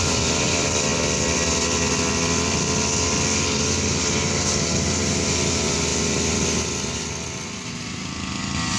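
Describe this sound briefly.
Backpack brush cutter's small petrol engine running under load while its blade cuts grass, the pitch wavering with the throttle.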